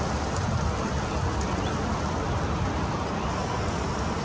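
Steady low outdoor rumble, with a faint short bird call about one and a half seconds in.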